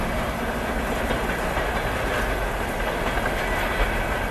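Passenger train's wheels running on the rails as it draws away, a steady noise with no breaks.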